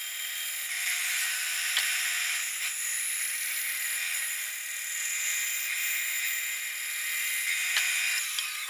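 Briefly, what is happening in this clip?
Bandsaw running steadily while its blade cuts a curve through a wooden board, making a continuous whine and hiss.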